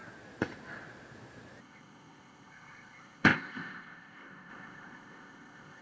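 Aerial firework shells bursting overhead: a sharp bang just over half a second in, then a much louder bang about three and a half seconds in, followed by a rolling echo that fades away over the next couple of seconds.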